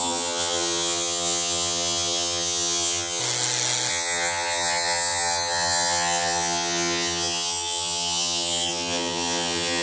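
A motor spins up in about a second to a steady hum and whine that holds evenly, over a bright hiss.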